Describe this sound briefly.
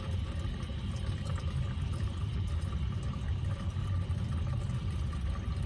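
Petrol pouring steadily out of a car's opened fuel line where the old fuel filter has just been disconnected.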